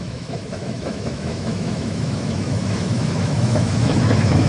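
Harz narrow-gauge steam locomotive 99 7239-9, a 2-10-2 tank engine, and its coaches rolling in along the track. The noise grows steadily louder as the train closes in and passes at close range.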